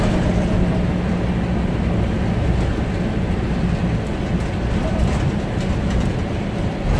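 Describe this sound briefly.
Scania OmniCity single-deck bus heard from inside the saloon while under way: steady engine hum and road noise.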